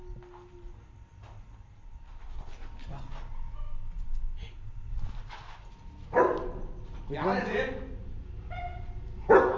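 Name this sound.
dog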